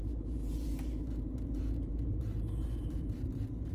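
Car engine running with a steady low rumble, heard from inside the cabin.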